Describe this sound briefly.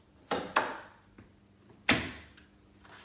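Switchgear on a three-phase test board being switched back on: about five sharp, separate mechanical clicks from rotary isolators and breakers.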